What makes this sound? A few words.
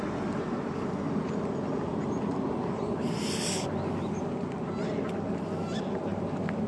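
waterfowl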